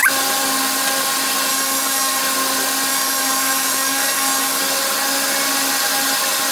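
A brief squeaky, high-pitched sound in the first half-second, then a steady hum with several fixed tones from a running appliance motor.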